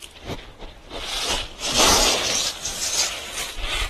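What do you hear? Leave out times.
Irregular rustling and scraping bursts from a sheep's curly wool fleece rubbing against the microphone at close range.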